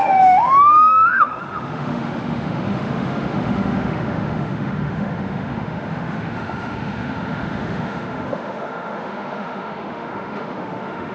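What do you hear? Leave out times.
Fire engine wail siren rising and falling slowly and repeatedly.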